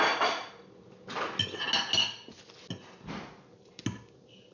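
Metal fork scraping and clinking against a ceramic dinner plate, with a few sharp knocks of tableware.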